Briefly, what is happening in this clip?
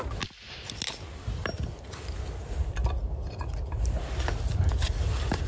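Hand saw cutting through a branch with rapid back-and-forth strokes in two runs.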